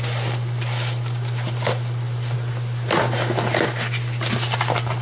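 Paper instruction booklet being flipped and handled: a few short rustles and taps, the sharpest about two-thirds of the way through, over a steady low hum.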